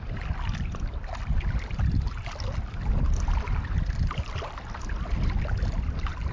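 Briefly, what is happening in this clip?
Small waves lapping and splashing against lakeshore rocks, with wind rumbling on the microphone.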